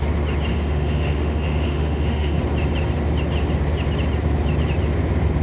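A small bird chirping over and over, about two short high chirps a second, over a steady low rumble.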